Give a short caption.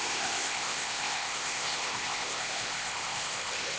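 Horizontal band sawmill running, its thin steel band blade cutting lengthwise through a squared hardwood beam: a steady, hissing saw noise over the hum of the drive motors.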